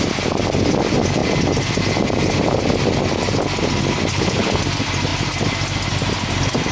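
1972 Dodge Challenger's engine idling steadily.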